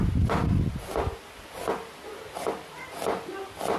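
Kitchen knife slicing a shallot on a wooden cutting board: about seven sharp knife strikes on the board, roughly one every two-thirds of a second.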